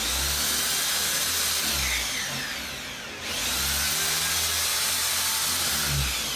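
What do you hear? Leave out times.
Corded electric drill running and boring into a drawer front to fit a lock cylinder, its motor pitch dipping as the bit bites.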